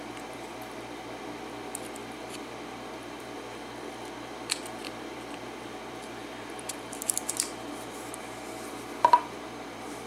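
Light metal clicks and rattles of a Kwikset six-pin lock cylinder being taken apart by hand, as a plug follower is pushed through the housing: a click about four and a half seconds in, then a quick cluster of small clicks. The loudest sound is a sharp, briefly ringing metal clink near the end, as the plug comes out of the housing; a steady low hum lies under it all.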